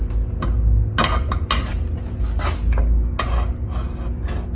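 Steel vise and aluminum round bar being slid and repositioned on a steel saw table: metal scraping with several light clinks and knocks.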